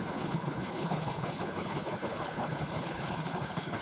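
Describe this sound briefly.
Freight train wagons (tank cars, open gondolas and covered hoppers) rolling past close by: a loud, steady rumble of steel wheels on the rails.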